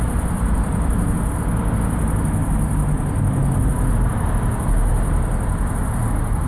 Recording of a summer night crickets with a train in the middle and other occasional city sounds like cars.
AB stereo recording (17cm) made with Sennheiser MKH 8020 on Sound Devices Mix-Pre6 II.
województwo małopolskie, Polska